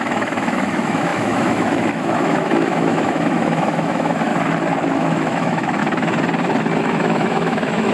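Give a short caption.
CH-53 heavy transport helicopter flying low: loud, steady rotor noise with a constant high whine from its twin turbine engines.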